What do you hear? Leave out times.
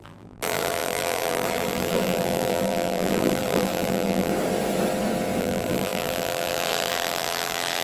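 Portable electric pressure washer running, its motor humming steadily under the hiss of the water jet spraying an air conditioner's indoor coil.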